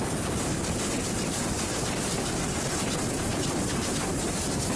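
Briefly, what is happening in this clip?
South Australian Railways 620 class 4-6-2 steam locomotive 621 working hard up a 1 in 45 grade, its exhaust beating rapidly and steadily from the stack, with wind rushing on the microphone.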